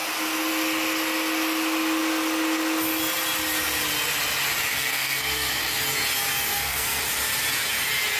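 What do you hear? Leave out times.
Angle grinder with a cut-off disc running steadily while cutting through a stainless steel trowel blade, a steady motor whine over the grinding noise.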